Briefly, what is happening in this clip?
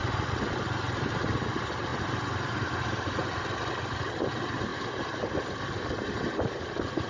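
Motorcycle engine running steadily while riding along a dirt road, with frequent short knocks and rattles through the ride.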